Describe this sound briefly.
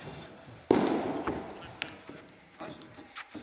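Padel ball being struck by rackets and bouncing off the court and glass walls: a string of sharp, irregular knocks.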